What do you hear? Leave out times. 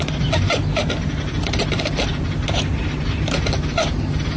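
A domestic cat purring softly while it is scratched under the chin.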